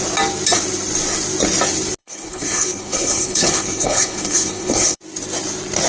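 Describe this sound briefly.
A plastic spatula scrapes and clicks against an aluminium pot as semolina is stirred while it toasts and foams in hot butter.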